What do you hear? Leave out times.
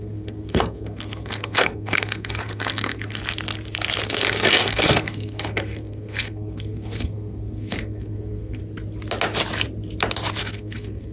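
Hands stretching and squeezing slime, with sticky crackling and the crinkle of a clear plastic piping bag being squeezed and peeled. The sound comes in bursts.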